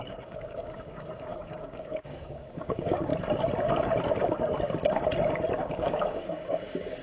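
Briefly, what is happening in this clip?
Scuba regulator breathing heard underwater.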